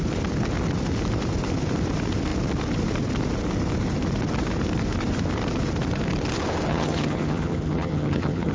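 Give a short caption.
Steady, loud wind rumble on the microphone of a moving motorcycle, mixed with the bike's running engine and road noise.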